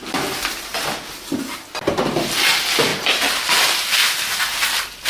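A cardboard box being unpacked: cardboard flaps and packing material rustling and scraping as a bubble-wrapped package is handled and pulled out, with a louder crackle of plastic wrap near the end.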